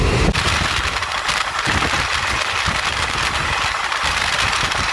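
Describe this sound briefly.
Running noise of a moving passenger train heard inside the coach.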